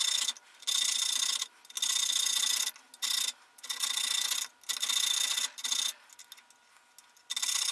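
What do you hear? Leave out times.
Narrow hand-made file cutting the thread into the steel lead screw of a hand-forged auger bit.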